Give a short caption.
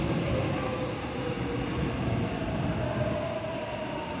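Seoul Subway Line 7 electric train pulling into an underground station and slowing: a low rumble of wheels and car body, with the electric whine of its traction motors falling in pitch as it brakes.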